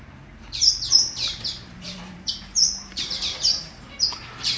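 Caged canaries chirping: short, high call notes that slide downward, coming singly or a few in quick succession at irregular intervals.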